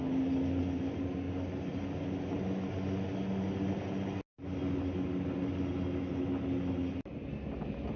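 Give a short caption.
Engine and road noise of a moving vehicle, a steady drone.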